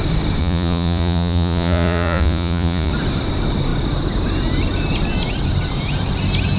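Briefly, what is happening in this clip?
Rural pasture ambience fading in over a low rumble: cattle lowing a few times.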